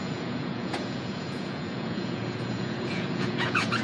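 Steady background noise, with a faint click about a second in and faint voices starting near the end.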